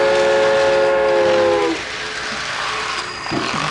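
A train horn holds a steady chord of several notes and cuts off about two seconds in, followed by a softer rattling clatter.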